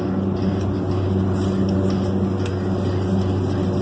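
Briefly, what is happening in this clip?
Steady low machine hum of nearby running refrigeration or HVAC equipment, with a few faint clicks from metal parts being handled.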